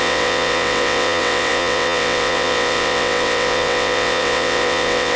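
Search-and-rescue helicopter in flight: a loud, steady rush of rotor and engine noise with a constant whine and several even overtones above it.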